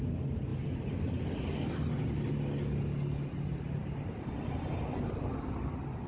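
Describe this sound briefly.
City street traffic: a minibus and other motor vehicles driving along the road.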